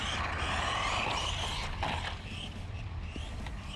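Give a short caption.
Blackzon Slyder Turbo 1/16-scale brushless 4x4 RC truck running on concrete: the electric motor and gears whine, rising and falling with the throttle, over tyre rumble.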